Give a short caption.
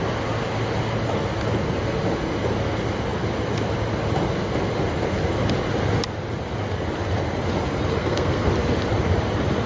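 A Gatwick Express Class 387 Electrostar electric multiple unit running past on the tracks below.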